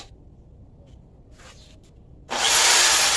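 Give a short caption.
Light clicks and taps of metal parts being handled at a bench vise.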